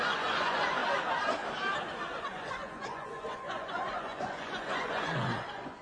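Audience laughter, many people laughing together, easing off briefly near the end.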